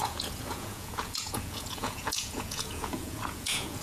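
A man chewing and biting fried giant squid tentacles close to the microphone: irregular wet mouth clicks and smacks, a few louder than the rest.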